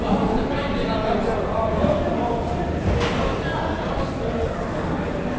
Ponta delgada, Azores-Portugal, market ambiance
ponta_delgada, vegetable market, people, random sounds